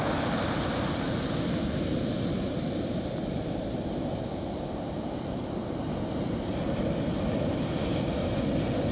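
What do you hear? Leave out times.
Ocean surf breaking and washing up a sandy beach, with wind buffeting the microphone.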